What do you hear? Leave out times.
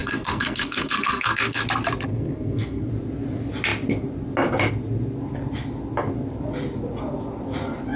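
Eggs being beaten in a glass mug with chopsticks.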